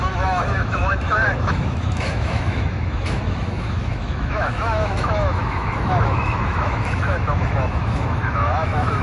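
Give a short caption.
Double-stack intermodal container train rolling past.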